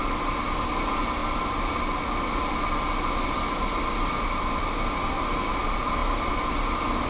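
Steady whirring buzz of Blade Nano QX micro quadcopters' motors in racing flight, holding an even level throughout.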